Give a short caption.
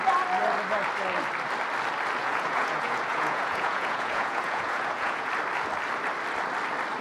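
Audience applauding, a dense, even clapping that holds steady throughout.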